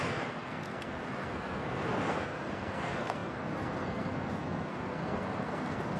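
A fishing boat's engine running as it motors past, a low steady drone under a loud, even rushing noise.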